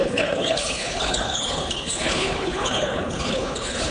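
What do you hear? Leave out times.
Basketball practice on a hardwood gym floor: balls bouncing repeatedly, with players calling and shouting over them, echoing in the large hall.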